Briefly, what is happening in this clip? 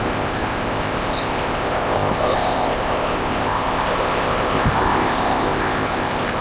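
Steady outdoor background noise, an even hiss, with a few faint bird calls.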